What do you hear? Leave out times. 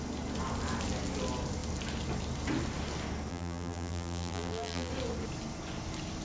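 Water ladled and poured over the skins of whole piglets on spits, splashing and running off, against a steady background hiss and low hum.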